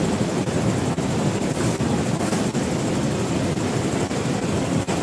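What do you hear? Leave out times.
Steady low rumble and hiss of a metro station platform, with no distinct event standing out.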